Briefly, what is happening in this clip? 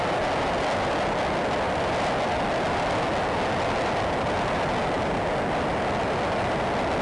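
Motorcycle underway on the road: a loud, steady rush of engine and wind noise.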